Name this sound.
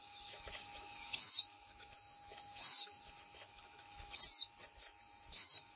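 white-eye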